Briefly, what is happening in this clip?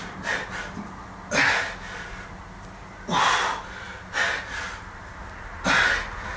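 A man breathing hard.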